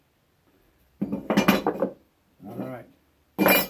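Metal speed square clattering and clinking against the wooden frame and workbench as it is handled and set down, in a few short bursts, the loudest near the end.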